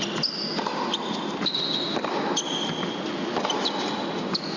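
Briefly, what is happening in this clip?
Tennis rally on an indoor hard court: repeated sharp racket strikes and ball bounces, with many short, high sneaker squeaks as the players change direction, over a steady background haze.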